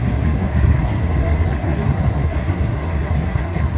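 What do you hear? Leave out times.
Freight train rolling past.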